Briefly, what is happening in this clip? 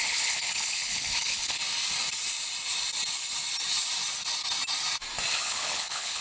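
Electric arc welding.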